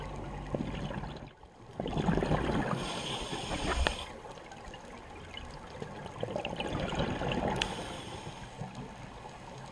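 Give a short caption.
Scuba diver breathing through a regulator underwater.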